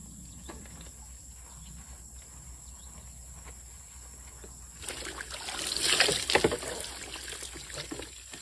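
Water poured over a person's head and long hair, splashing and running off, starting about halfway through, loudest for a second or two, then trickling away. Before it, only faint outdoor background.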